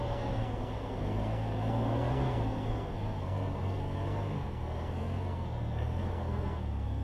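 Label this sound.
car engine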